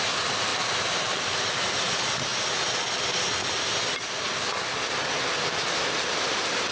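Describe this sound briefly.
Steady, loud rushing hiss of a gas burner under the soup pot, with a few soft knocks.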